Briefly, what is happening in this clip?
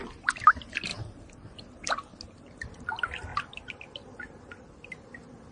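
Water splashing and dripping as a hand lowers a perch into shallow lake water for release.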